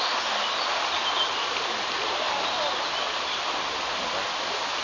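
Steady flowing water of the Sagittario, a mountain river running through its gorge.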